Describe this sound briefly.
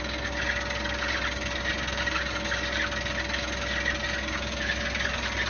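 Down-the-hole air hammer of a well-drilling rig pounding through iron stone about 60 feet down. It makes a steady, loud racket of rapid blows, with compressed air and water blasting out of the casing and the rig's engine running underneath.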